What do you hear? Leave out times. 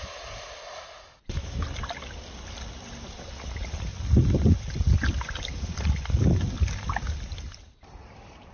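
Water spraying from a hose onto chanterelle mushrooms in a plastic colander in an enamel basin while a hand turns them over.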